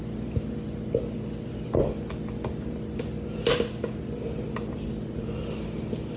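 Short, sharp knocks and taps of a utensil against a plastic mixing bowl as thick cake batter is worked out of it into a pan. The two loudest knocks come about two and three and a half seconds in, over a faint steady hum.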